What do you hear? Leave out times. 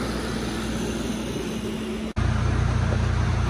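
A pickup truck towing a tractor on a flatbed trailer drives past.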